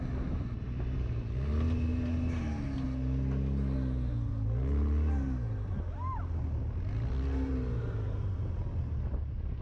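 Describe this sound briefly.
Rock buggy's engine revving up and down in repeated bursts as it crawls over boulders, with wind buffeting the microphone.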